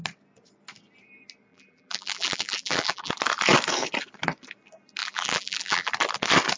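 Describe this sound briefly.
Foil wrappers of Topps Prime football card packs being torn open and crinkled by hand, in several bursts of crinkling with short pauses.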